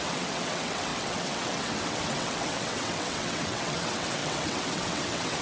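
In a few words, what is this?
waterfall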